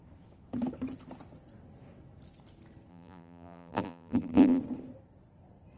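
Metal hand trowel digging and scraping into wet garden soil, with a scrape about half a second in and a few sharp knocks and scrapes, the loudest, around four to five seconds in.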